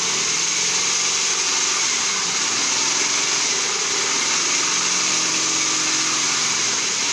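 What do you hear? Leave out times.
Electric hand drill running under load, its bit boring into the hard, stuck bolt at the centre of a washing machine pulsator.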